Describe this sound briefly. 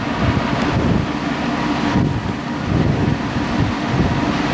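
Wind buffeting the microphone aboard a moving passenger ship, over the steady hum of the ship's engine.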